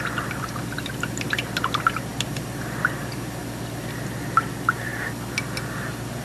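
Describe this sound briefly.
A thin wooden stick stirring watered-down white glue in a small ceramic bowl.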